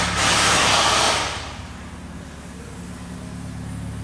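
Car engine idling steadily with a low, even hum. A loud rushing noise sits over it for about the first second and a half, then dies away.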